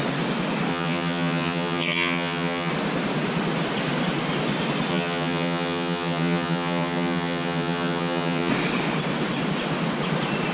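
Steady rush of a shallow creek flowing over its bed, with scattered high bird chirps over it and a quick run of short chirps about nine seconds in.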